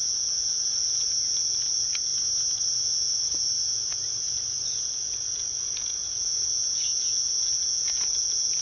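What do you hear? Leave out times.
Steady, shrill insect chorus: a continuous high-pitched drone that eases slightly now and then.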